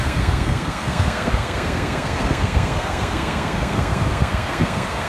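Ocean surf breaking on a beach, a steady wash of noise, with wind buffeting the phone's microphone in uneven low rumbles.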